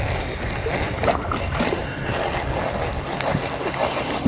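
Water lapping and small scattered splashes at the side of a small boat, over a low steady wash of wind noise on the microphone.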